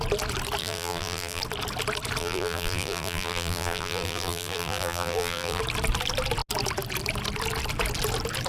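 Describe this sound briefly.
Flowing water trickling steadily with a continuous bubbling gurgle.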